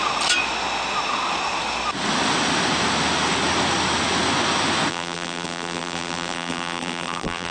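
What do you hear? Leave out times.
Steady rushing of a river, with a few sharp knocks and clicks now and then.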